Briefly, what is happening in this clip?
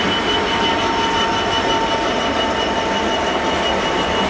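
Freight train hauled by a Class 66 diesel locomotive, with its two-stroke V12 engine running, passing slowly with covered steel-coil wagons rolling on the rails.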